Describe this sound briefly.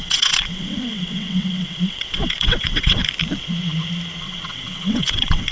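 Underwater audio from a camera at depth.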